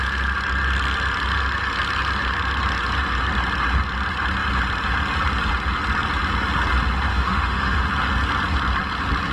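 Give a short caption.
Garden pulling tractor's engine running steadily under load as it pulls down the track, heard close up from the driver's seat.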